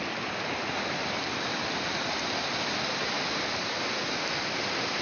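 Muddy floodwater rushing across a road, a steady rushing noise.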